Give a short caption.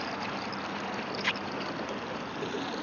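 Steady outdoor background noise with faint, high insect chirring.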